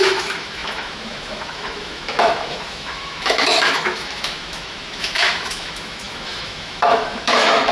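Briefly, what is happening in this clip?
Water and ice being poured from a bottle into a bucket, splashing and clattering in a series of short bursts.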